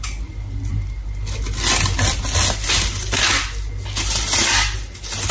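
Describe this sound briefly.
Plastic cling film being pulled off its roll, torn and crinkled as it is stretched and pressed over a glass bowl: irregular crackling and rustling.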